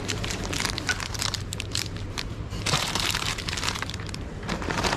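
Plastic snack wrapper crinkling and crackling as it is handled, densest about three seconds in, with one sharp tap near the end.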